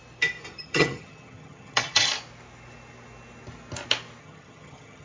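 Small metal hand tools clinking and clattering on a workbench as they are picked up and set down: a string of sharp, irregular clicks and taps, two of them louder.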